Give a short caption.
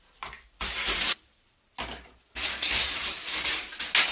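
Thin rusty steel plates clinking and clattering against one another as they are handled, in several separate bursts.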